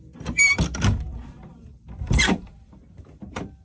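Wooden door with a metal lever handle being unlatched and pulled open. There are latch clicks with a short squeak about half a second in, a louder squeaky scrape of the door at about two and a half seconds, and a sharp click near the end.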